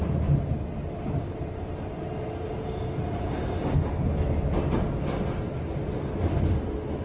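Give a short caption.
Stockholm Metro C6 car running along the track, heard from inside the car: a steady motor hum under the rumble of the wheels, with repeated clacks over rail joints.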